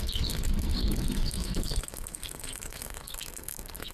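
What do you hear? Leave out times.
Wild birds calling.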